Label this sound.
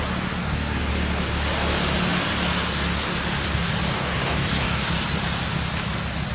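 engine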